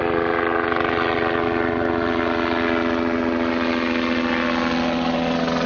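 Helicopter flying low overhead: a steady turbine whine over the fast beat of the rotor blades. The pitch dips slightly near the end as it moves away.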